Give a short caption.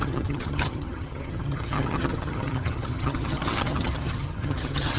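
Mountain bike riding a rocky singletrack: a steady rumble of wind buffeting the microphone, with the tyres crunching over stones and the bike rattling in frequent sharp clicks and knocks.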